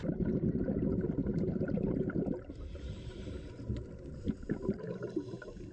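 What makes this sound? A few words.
boat engine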